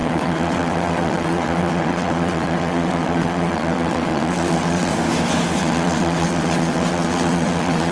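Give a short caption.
Steady low mechanical drone of foundry machinery.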